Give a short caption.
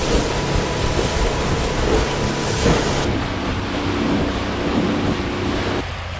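Aluminium boat running at speed under an outboard motor: the engine's steady drone under a rush of wind on the microphone and spray off the hull.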